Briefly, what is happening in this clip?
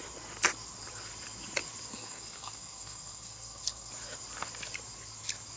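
Insects chirring steadily and high-pitched, with scattered short wet clicks and a few louder slurps and bites as watermelon is eaten and its juice drunk from the rind.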